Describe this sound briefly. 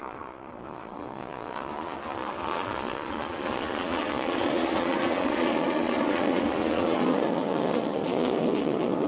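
Red Arrows BAE Hawk jets passing over in formation.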